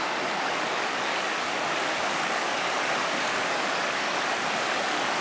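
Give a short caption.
The Virgin River running shallow over a rocky, cobbled bed in a narrow canyon: a steady rush of flowing water.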